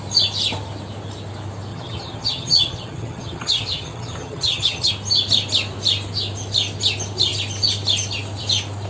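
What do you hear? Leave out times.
Small birds chirping.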